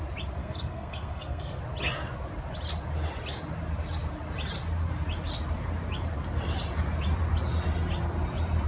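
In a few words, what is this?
bird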